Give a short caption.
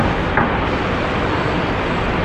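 Steady din of a shipyard at work.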